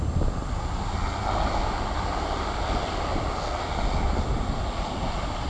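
Flybe Dash 8 Q400's twin turboprop engines running as it moves along the runway, their noise swelling about a second in. Wind rumbles on the microphone throughout.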